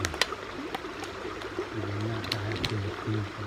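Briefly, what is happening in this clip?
A stream running steadily.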